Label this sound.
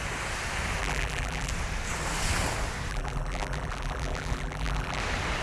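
ocean waves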